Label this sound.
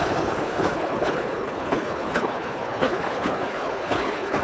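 train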